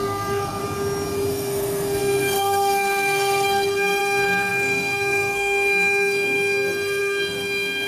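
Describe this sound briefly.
Hiteco 11 kW water-cooled CNC router spindle running with a steady high whine.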